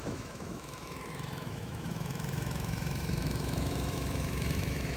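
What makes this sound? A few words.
motorcycle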